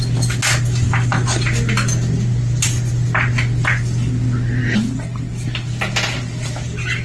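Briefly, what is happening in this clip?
Scattered soft clicks and rustles of plastic as an IV infusion bag and its tubing are handled in gloved hands, over a steady low hum.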